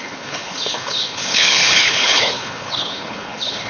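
Aerosol brake cleaner sprayed in one short hiss of about a second, about a third of the way in, with a few faint bird chirps around it.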